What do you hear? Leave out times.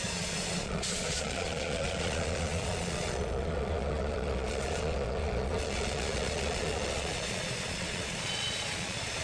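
Diesel switcher locomotive running as it moves freight cars, its engine sound swelling a few times.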